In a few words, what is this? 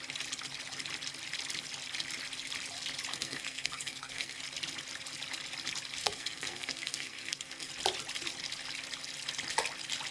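bath tap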